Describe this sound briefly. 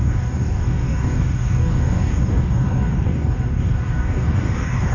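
Drone's motors and propellers whining steadily over a heavy low rumble.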